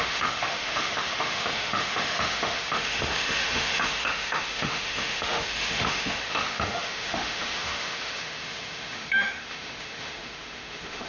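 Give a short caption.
Sliced onion sizzling in a frying pan while a spatula stirs and scrapes it, with many sharp clicks of the spatula against the pan.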